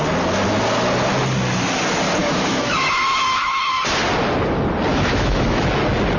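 Car engine revving with rising pitch, then tyres squealing in a skid about two and a half seconds in. The squeal cuts off a second later into a sudden loud rushing noise that carries on.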